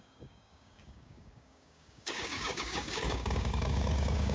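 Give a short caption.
Harley-Davidson Road Glide V-twin cold start.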